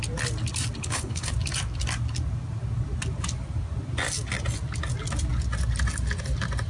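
Soapy water bubbling and crackling at a leaking brass air-line fitting on an air compressor governor: many irregular fast clicks and pops, the sign of compressed air escaping at the fitting. A low steady rumble runs underneath.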